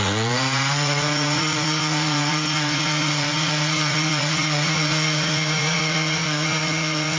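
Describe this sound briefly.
Small petrol engine of a CY50 mini power tiller running steadily under load as its rotary tines churn moist soil.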